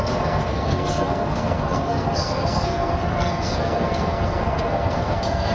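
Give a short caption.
Interior noise of a LiAZ-5292.65-03 city bus cruising at highway speed: a loud, steady low rumble of engine and tyres on the road, with a steady high whine running through it and faint rattles now and then.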